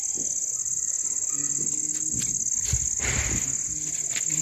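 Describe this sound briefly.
Crickets chirring in a steady, high-pitched chorus at night.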